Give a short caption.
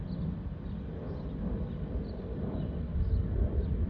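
Airbus A319 jet passing out of sight overhead: a low rumble carrying a faint steady whistle.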